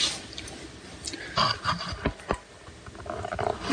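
Soft handling noises and clothing rustle as a person kneels down with the camera, with one sharp click about two and a half seconds in.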